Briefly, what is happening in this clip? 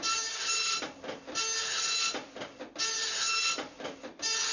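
Dot matrix printer printing.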